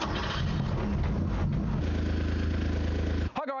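Porsche 911 Carrera 3.2 air-cooled flat-six on 46mm IDA Weber carburettors starting up: it fires at once and runs unevenly for about two seconds, then settles into a steady, even note until it cuts off sharply near the end, where speech begins.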